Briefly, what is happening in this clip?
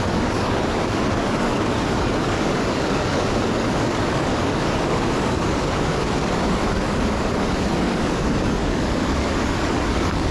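Small stream running fast, a steady rush of water.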